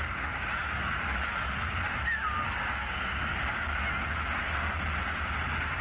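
Supercharged, methanol-burning monster truck engines running, a loud steady din mixed with the noise of a large crowd.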